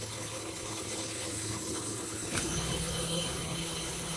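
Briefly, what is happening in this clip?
Toyota Tundra alternator converted to a brushless motor, running on an e-bike controller with a steady electric hum and whine.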